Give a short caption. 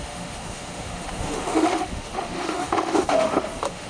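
Steady low rumble.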